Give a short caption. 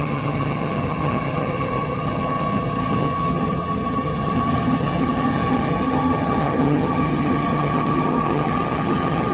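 E501 series electric train running and picking up speed, heard from inside the car: the whine of its inverter-driven traction motors rises slowly in pitch over the rumble of the wheels on the rails.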